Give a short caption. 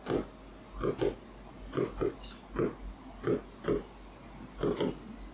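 Pen strokes on the glass of an interactive display as words are written by hand: a dozen or so short, separate taps and scrapes with small gaps between them.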